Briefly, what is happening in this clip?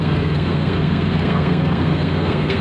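Heavy diesel engines of a Komatsu 450 excavator and an Eicher tipper truck running with a steady low drone while the excavator loads the truck.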